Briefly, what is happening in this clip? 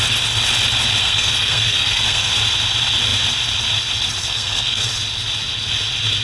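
Motorcycle engine running steadily at cruising speed, with road and wind rush, heard from the bike itself.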